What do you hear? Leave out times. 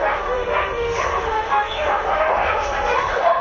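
Many dogs in a boarding kennel barking at once, their barks overlapping into a continuous din with no pauses.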